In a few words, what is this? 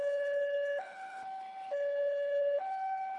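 level-crossing alarm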